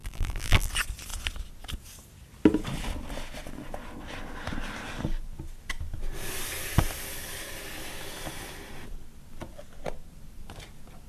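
Paper and cardboard being handled: an instruction booklet and a matte black cardboard box rubbed, slid and tapped by hands. Sharp taps and clicks come throughout, with a steady sliding rustle for a couple of seconds past the middle.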